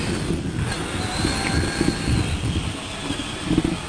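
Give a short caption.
Radio-controlled pickup truck driving across concrete, towing a wheeled baby seat. A faint, thin electric-motor whine sits over an uneven rumble of small wheels rolling.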